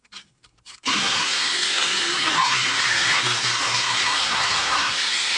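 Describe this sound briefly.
A few faint clicks.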